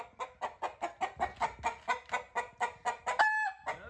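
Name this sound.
rooster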